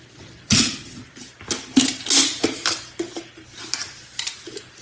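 Sharp clicks and knocks of a stainless steel canister with a clamp-down lid being handled, the metal clasp and lid clinking; one sharp click about half a second in is the loudest, followed by a string of smaller clicks.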